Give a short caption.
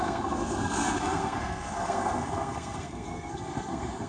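Mil Mi-2 helicopter in flight, its main rotor and twin turboshaft engines running with a steady whine.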